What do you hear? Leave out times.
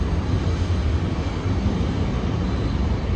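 Steady low rumble of a subway train approaching through the tunnel, heard in the station.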